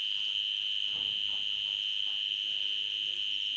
Koforidua, Ghana - Amphibia Bonya, Ghana.
Variations of amphibian acoustic phenomena documented in Ghana. Specific species will be identified and documented off and onsite. Acoustic Ecologists are invited to join in this research.
*This soundscape will keep memory of the place since biodiversity is rapidly diminishing due to human settlements.
Recording format: Binaural.
Date: 22.08.2021.
Time: Between 8 and 9pm.
Recording gear: Soundman OKM II with XLR Adapter into ZOOM F4.